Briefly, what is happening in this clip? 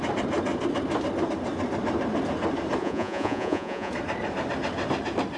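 Narrow-gauge Ffestiniog Railway carriages running steadily along the line, heard from aboard the train: a continuous rumble of wheels on rail with a repeating clatter over the rail joints.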